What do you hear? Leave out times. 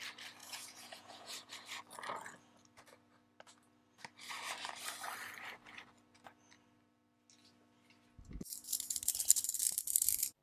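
Cardboard box of a building-brick set being opened with a steel ruler.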